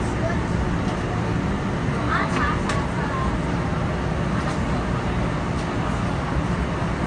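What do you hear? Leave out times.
Electric subway train running steadily at speed, a constant low rumble heard from inside the car.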